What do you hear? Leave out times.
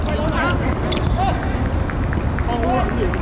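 Footballers shouting short calls across the pitch over steady outdoor background noise.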